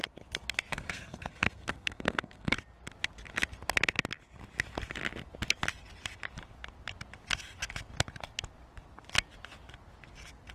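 Close handling noise on the camera microphone: dense, irregular scratchy crackling and clicking, with a couple of brief rubbing scrapes about halfway through.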